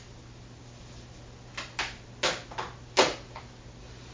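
A few light clicks and knocks, the loudest a little past the middle, from small objects being handled on a workbench, over a steady low hum.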